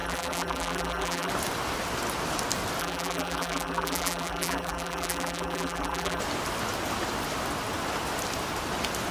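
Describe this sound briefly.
Steady rain: an even hiss with many small, sharp drop ticks scattered through it.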